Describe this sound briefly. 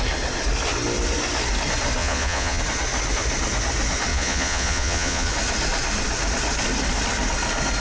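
Mammotion Yuka robotic lawnmower starting its first mow, its electric blade motor running steadily as it cuts long grass.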